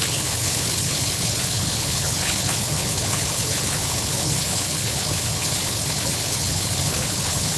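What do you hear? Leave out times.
Meat pieces frying in a frying pan on a gas stove, a steady rain-like sizzle with a steady low hum underneath and a few faint clicks.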